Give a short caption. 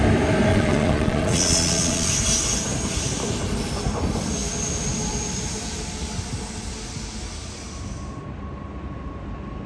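NS Intercity coaches rolling through a station.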